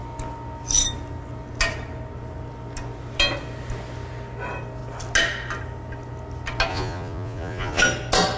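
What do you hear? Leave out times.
Hand hammer striking metal: a few scattered knocks.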